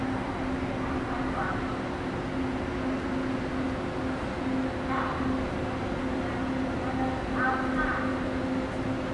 Kaohsiung Station - train
Before starting the train noise, Train traveling through, Sony ECM-MS907, Sony Hi-MD MZ-RH1
高雄市 (Kaohsiung City), 中華民國, February 2012